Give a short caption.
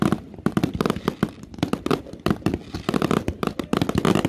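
Consumer fireworks going off without a break.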